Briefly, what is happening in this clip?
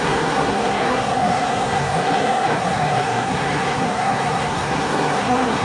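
Multi-spindle CNC mortising machine, a Zhanfei MSK3725X2, running over wood: a steady motor hum and whine at several pitches that shift as its spindles start and stop, with a few light clicks.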